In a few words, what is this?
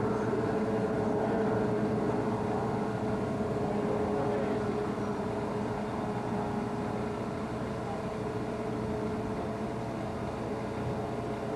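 outboard engine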